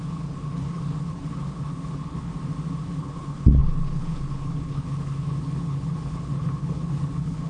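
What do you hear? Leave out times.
A steady low hum, with a few deep thumps coming at irregular intervals.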